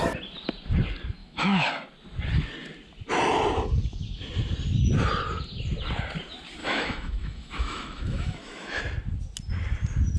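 A rock climber's breathing under effort: repeated forceful exhales while pulling through hard moves, with a short voiced grunt about one and a half seconds in.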